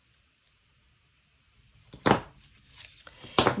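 Small metal jewellery pliers knocking against a tabletop as they are put down: a quiet stretch, then a sharp clack about halfway through and a second knock near the end.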